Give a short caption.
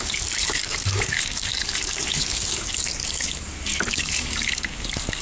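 Water poured by hand onto loose soil in a clay pot.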